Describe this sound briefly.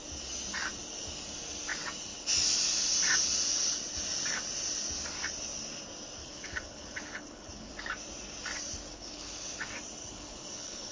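Electrostatic powder coating gun hissing in bursts of compressed air.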